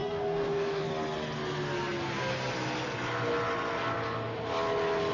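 NASCAR Cup stock car's pushrod V8 running at speed and passing by, its engine note falling in pitch as it goes away. Near the end the engine sound swells loud again.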